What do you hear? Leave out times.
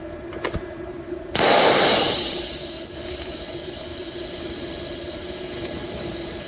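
TIG welding arc from a Tooliom TL-200T high-frequency TIG welder. It starts with a steady hum.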